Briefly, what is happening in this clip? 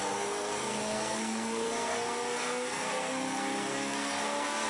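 Camaro SS's cammed 6.2-litre V8 making a wide-open-throttle pull on a chassis dyno.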